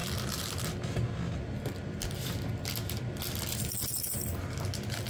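Tiny nail rhinestones rattling inside a small clear jar as it is shaken, in several bursts, loudest a little past the middle. A single sharp click near the end.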